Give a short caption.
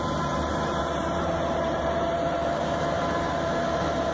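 Heavy diesel engines of a John Deere wheeled harvester and a fully loaded log truck working under load as the harvester pulls the stuck truck.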